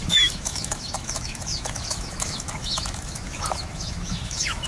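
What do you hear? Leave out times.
Sparrows chirping busily and continuously, many short, quick, high chirps, with scattered sharp taps of pheasants pecking seed from a wooden feeder tray.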